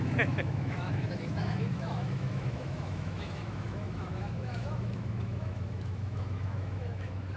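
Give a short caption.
An engine running steadily at idle, a continuous low drone, with voices in the background.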